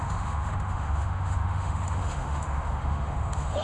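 Steady low rumble of wind buffeting the microphone. Near the end comes a short call that rises and falls in pitch.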